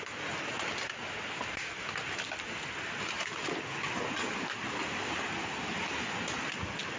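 Footsteps crunching through dry leaf and bamboo litter, a string of irregular sharp crackles and snaps, over the steady rush of a stream.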